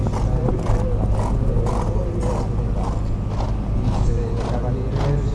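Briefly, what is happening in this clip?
A horse cantering on a sand arena, its hoofbeats coming as a steady run of short strokes, over a steady low hum.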